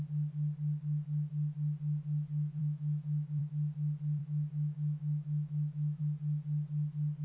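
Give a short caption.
Isochronic tone for brainwave entrainment.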